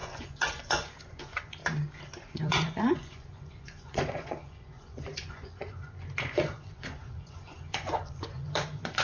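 Wooden spoon knocking and scraping against a stainless steel mixing bowl while tossing salted, julienned radish, with irregular clicks and a wet rustle from the moist strips that have started to release water.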